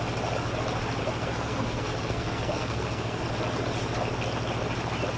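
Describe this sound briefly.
Steady background hiss over a low, even hum, with a few faint high chirps.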